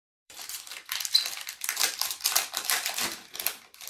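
Foil Pokémon booster pack wrapper crinkling and tearing as hands pull it open, a dense run of quick rustles starting about half a second in. The pack's seal is stubborn and takes effort to break.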